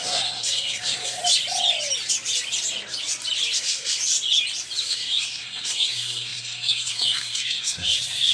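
Many small birds chirping rapidly and without pause, with a couple of lower, dove-like calls about a half to one and a half seconds in.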